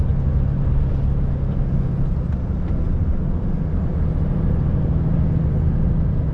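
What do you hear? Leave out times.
Volvo FH540 truck driving on the road, heard from the cab: its 13-litre straight-six diesel runs steadily under a bed of road and tyre noise, its pitch shifting a few times as the revs change.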